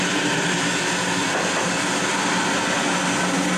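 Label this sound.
motor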